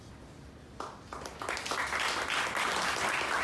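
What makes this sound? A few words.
audience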